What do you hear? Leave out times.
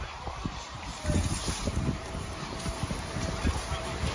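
Wind buffeting the microphone in irregular low rumbling gusts.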